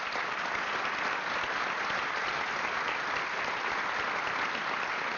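Audience applauding steadily, a dense wash of many hands clapping that starts sharply at the end of a speaker's remarks.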